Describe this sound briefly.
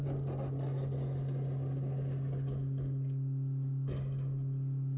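Rear-loader garbage truck's engine and hydraulics running with a steady drone.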